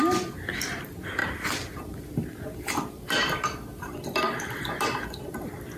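Metal spoon stirring a liquid dipping sauce in a glass dish: faint, scattered clinks of the spoon against the glass with small liquid sounds, a few clinks a little louder.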